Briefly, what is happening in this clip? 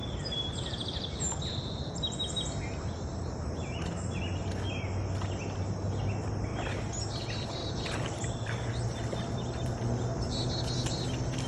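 Outdoor ambience: birds chirping in short repeated calls over a steady high insect drone and a faint low hum.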